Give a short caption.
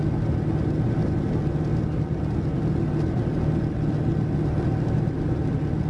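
Boeing 787-9's Rolls-Royce Trent 1000 turbofan and rushing airflow heard inside the cabin at a window seat during the climb: a loud, unchanging low noise with two faint steady whining tones over it.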